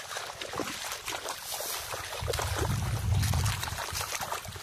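Hands splashing and sloshing in shallow muddy water, with many small irregular splashes as they grope through the mud for a snakehead fish. A low rumble comes in around the middle.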